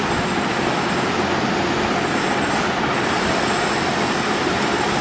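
Steady background noise: a constant hiss and rumble with no distinct events.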